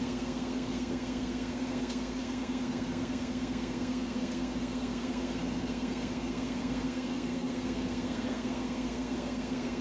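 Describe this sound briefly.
Large engine lathe running at a very slow spindle speed while twisting a long aluminum extrusion, its motor and gearing giving a steady, even hum.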